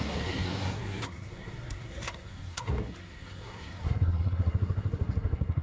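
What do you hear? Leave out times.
Yamaha R15M's single-cylinder engine running loudly through an aftermarket SC Project exhaust, with a rapid, even exhaust beat.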